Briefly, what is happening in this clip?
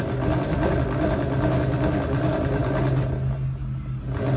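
A small electric machine motor running steadily.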